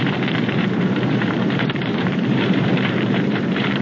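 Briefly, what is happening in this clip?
Fire burning fiercely in a polyurethane-foam couch, a steady rushing noise with dense crackling throughout: the fire has grown out of control.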